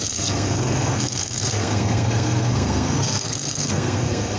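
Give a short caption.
Stick (arc) welding crackling and sizzling steadily over a steady low hum, as weld metal is built up on the loose, worn rear bearing seat of a router so it can be machined back to bearing size.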